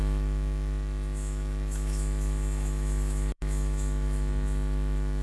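Steady electrical mains hum, a low buzz with a stack of overtones, picked up on the recording. It cuts out for an instant about three and a half seconds in.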